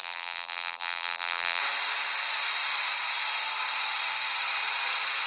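Electric quadcopter hovering and flying, its propellers and motors giving a steady whirring hiss with a thin high whine, growing gradually louder as it comes closer.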